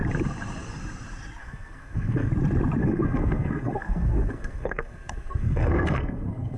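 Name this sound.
water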